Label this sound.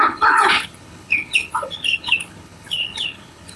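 chicken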